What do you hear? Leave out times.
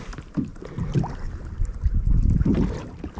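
Wind buffeting the microphone on a fishing kayak at sea, with water against the hull and scattered knocks and clicks of handling on board.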